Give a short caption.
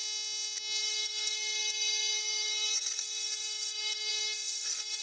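Plasma cutter cutting quarter-inch steel plate: a steady humming tone with a hiss from the arc and scattered crackles.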